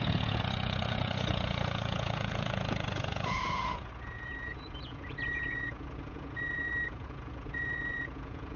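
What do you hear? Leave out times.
A heavy vehicle engine running.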